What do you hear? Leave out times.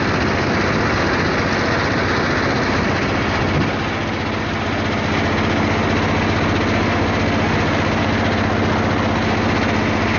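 An engine running steadily close by: a continuous low hum with a rough, rattly edge.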